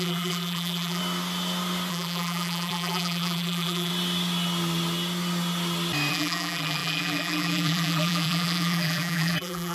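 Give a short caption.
Electric random orbital sander with a dust-extraction vacuum hose attached, running steadily as it sands a varnished wooden window frame.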